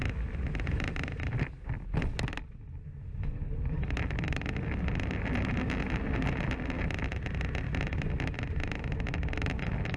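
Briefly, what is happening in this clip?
Polaris RZR XP 1000 side-by-side driven hard over a gravel dirt trail: its parallel-twin engine running under load, with knocks and rattles from the rough ground and wind on the microphone.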